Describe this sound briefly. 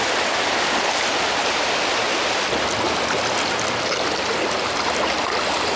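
River water rushing steadily over a rocky, cobble-strewn bed: a continuous, even wash of flowing water.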